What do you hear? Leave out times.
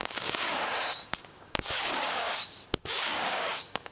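Epic Fireworks Mad Moth 25-shot firework cake firing.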